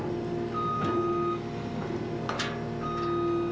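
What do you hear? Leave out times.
Cat skid steer's diesel engine running steadily, heard from inside the cab.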